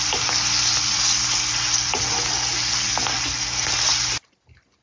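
False morel mushrooms and onion sizzling as they fry in oil in a pan, stirred with a spatula that clicks against the pan a few times. The sizzle cuts off abruptly near the end.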